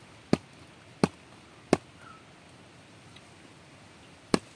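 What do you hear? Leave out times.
Knife blows knocking on the head of a freshly caught giant gourami on the ground.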